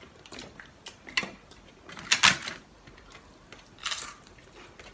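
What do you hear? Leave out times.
Close-miked eating sounds of rajma chawal (kidney-bean curry with rice) eaten by hand: chewing and biting, with scattered short, sharp crunchy clicks.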